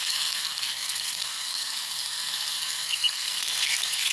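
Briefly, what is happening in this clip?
Steady rush of wind and tyre noise from a bicycle going fast downhill, with bicycle brakes squealing.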